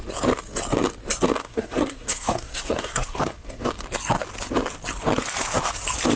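Crushed ice being chewed and crunched between the teeth, close to the microphone: a fast, irregular run of crisp crunches, several a second.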